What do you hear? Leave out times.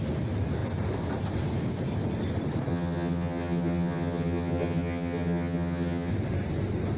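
Freight train's gondola cars rolling steadily past close by: a loud, unbroken rumble of steel wheels on the rails.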